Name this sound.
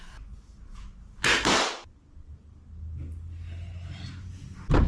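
knocks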